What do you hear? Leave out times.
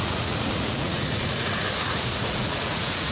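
Storm waves breaking against a rocky shore with a constant loud rush of surf and spray, while gale-force wind buffets the microphone with a deep rumble.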